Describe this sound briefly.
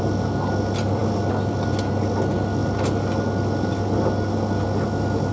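Tumble dryer running mid-cycle, its drum turning with a steady low hum and whine.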